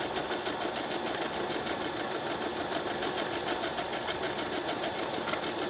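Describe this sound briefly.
Brother SQ9130 computerized sewing machine running steadily, its needle stitching a decorative heart-pattern stitch in a rapid, even rhythm.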